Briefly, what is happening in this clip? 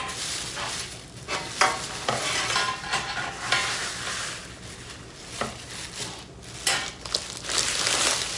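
Plastic wrapping crinkling and rustling in irregular bursts as it is handled and pulled off a stainless steel pot.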